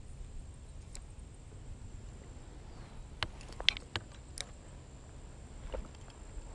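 A few sharp clicks and taps from handling a fishing rod and spinning reel: a single click, then a quick cluster of clicks between about three and four and a half seconds in, and a couple more near the end. Beneath them is a faint steady high whine and a low rumble.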